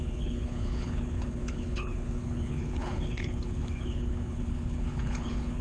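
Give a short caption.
Birds chirping in short falling calls over a steady low hum, with a few sharp metal clicks from hand tools at work on the motorcycle.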